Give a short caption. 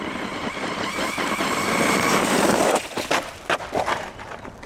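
Brushless electric motor of a 1/10-scale ZD Racing Thunder ZMT-10 RC monster truck, whining up and down in pitch with the throttle over a rumble of tyres on gravel.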